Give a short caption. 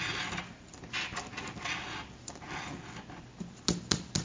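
A coin scratching the coating off a lottery scratch-off ticket: faint scraping strokes in short runs.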